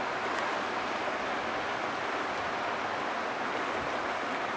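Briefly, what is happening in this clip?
Steady rush of creek water.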